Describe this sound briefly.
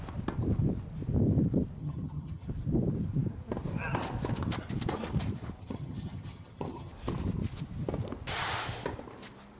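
Tennis rally: racket strikes on the ball among players' running footsteps and shoe scuffs on the court.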